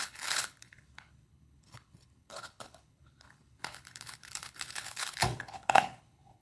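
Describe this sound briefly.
Hook-and-loop (Velcro) fastening on toy cutting-fruit halves being ripped apart and pressed together, in a series of short ripping tears with pauses between.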